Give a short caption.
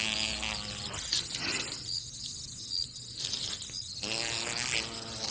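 A hornet's wings buzzing in three short bursts.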